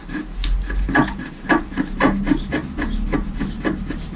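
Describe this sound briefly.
Wooden scratch stick scraping the black coating off scratch-art paper in quick short strokes.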